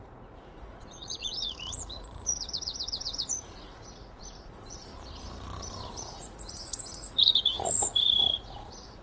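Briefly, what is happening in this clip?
Songbirds singing in the open air, with chirps, short phrases and several fast trills of rapidly repeated notes, over a faint low background rumble.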